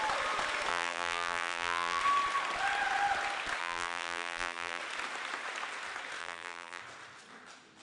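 Audience applauding a graduate as she receives her diploma, with a few short cheers over it; the clapping dies away over the last second or two.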